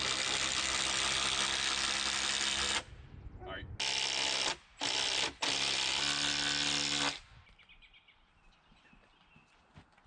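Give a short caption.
Cordless drill/driver driving a fastener into the top of a timber deck post.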